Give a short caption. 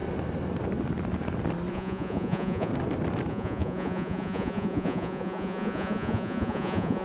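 Snowmobile engine running at a cruise of about 30 mph, its pitch wavering gently up and down with the throttle, with wind rushing over the microphone.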